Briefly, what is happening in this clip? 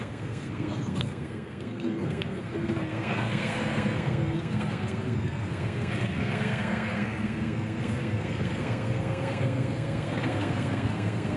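Hino RG bus's diesel engine and road noise heard from inside the cabin.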